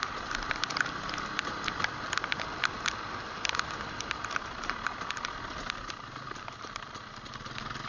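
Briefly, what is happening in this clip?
Enduro motorcycle engine running steadily as the bike rides.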